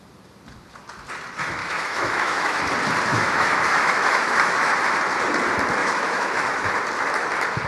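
Audience applauding: a few scattered claps about half a second in build into steady applause that eases off slightly near the end.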